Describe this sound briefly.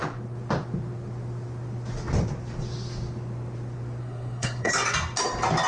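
Dishes, pans and cutlery knocking and clinking on a kitchen counter: a few separate knocks.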